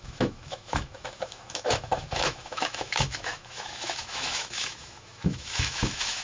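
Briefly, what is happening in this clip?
Hands opening a small cardboard box and unwrapping the tissue paper around the hockey puck inside: irregular crinkling, tearing and rustling, with short knocks as the box is handled.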